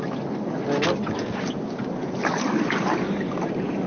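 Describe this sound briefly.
Sea water lapping and sloshing around a small open fishing boat, with a few short sharp knocks.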